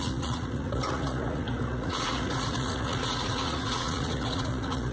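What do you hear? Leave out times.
Thin plastic bag rustling and crinkling as metal paper clips are worked onto its folded top, with the beaten egg mixture shifting inside.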